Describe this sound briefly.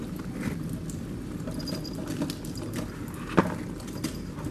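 A white Persian cat pawing at a thin stream of tap water in a metal sink: irregular light taps and small splashes over a faint running trickle.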